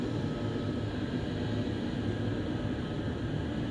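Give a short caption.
Inside a Mitsubishi Nexiez-MR traction elevator car travelling upward at about 2.5 m/s: a steady low rumble and rush of air from the moving car.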